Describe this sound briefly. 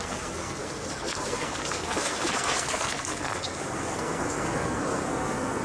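Ocean surf breaking on a beach.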